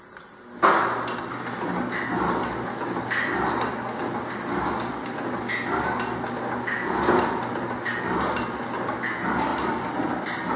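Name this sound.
packaging machine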